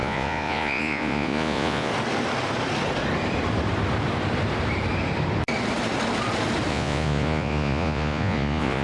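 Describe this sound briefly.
A wooden roller coaster train running along its track, a steady, loud noise, with people's voices mixed in.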